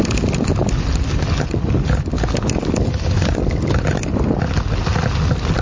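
Wind buffeting the microphone while a Varla Eagle One electric scooter rides over rough dirt, with the low rumble of its knobby off-road tires and frequent small clicks and knocks.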